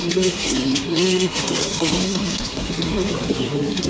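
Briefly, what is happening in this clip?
Pigeons cooing over and over in low, rolling coos, with thin high chirps now and then.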